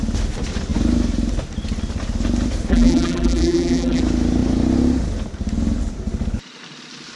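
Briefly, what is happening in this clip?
Motorcycle engine running while riding off-road, its note rising and falling with the throttle.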